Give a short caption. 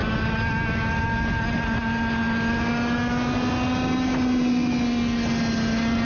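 Rotax DSB two-stroke kart engine under racing load, held high in its revs and briefly dropping and climbing again as the kart lifts and accelerates through corners.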